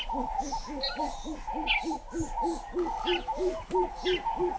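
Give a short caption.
Bush ambience of calling birds.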